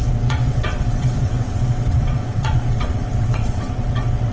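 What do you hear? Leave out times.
Wooden spoon stirring chopped shallots and celery in olive oil in a stainless steel saucepan: light scrapes and taps against the pan over a steady low hum.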